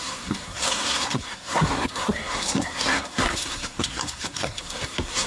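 Footsteps crunching and scraping over loose rock rubble, with stones clattering underfoot in an irregular run of steps.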